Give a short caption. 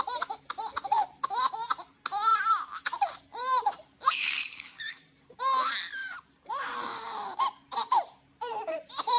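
A baby laughing, burst after burst with short pauses between.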